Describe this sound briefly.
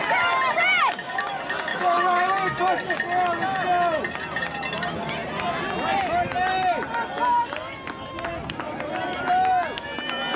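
Spectators at a track race shouting and cheering runners on, many voices calling out at once and overlapping.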